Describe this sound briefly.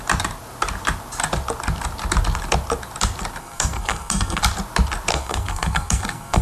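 Typing on a computer keyboard: a continuous run of quick, irregular key clicks.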